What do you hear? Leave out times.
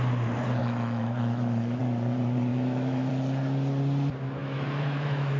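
Škoda Fabia rally car driven hard on a stage, its engine note rising and falling through gear changes as it approaches and passes.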